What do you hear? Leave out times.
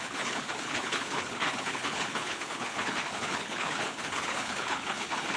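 Steady rain falling on a corrugated metal roof, a dense patter of drops.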